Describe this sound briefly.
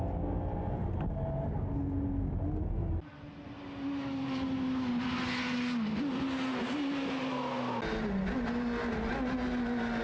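Two race cars driven flat out on a circuit, their engines rising and falling in pitch through gear changes and corners, with brief tyre squeal. The cars are a tuned Nissan Skyline GT-R R32 with its twin-turbo straight-six and a front-wheel-drive JTCC Toyota Sprinter Marino. The sound changes abruptly several times.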